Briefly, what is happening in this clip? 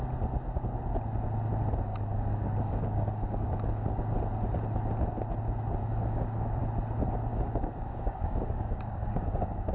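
Lexus IS F's 5.0-litre V8 heard at the tailpipes through an X-Force cat-back exhaust while driving, over road and wind rush.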